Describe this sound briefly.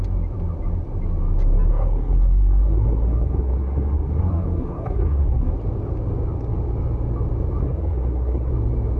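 Car engine and road noise heard from inside the cabin while driving.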